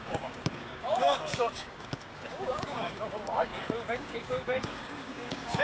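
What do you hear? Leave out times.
A football being struck with sharp, separate thuds during a quick passing drill on grass, among players' indistinct shouts and calls.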